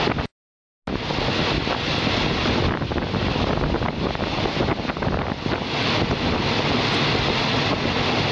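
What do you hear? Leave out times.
Wind buffeting the microphone at the window of a moving passenger train, mixed with the train's steady running noise.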